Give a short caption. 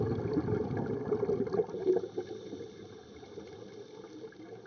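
Scuba diver breathing through a regulator underwater.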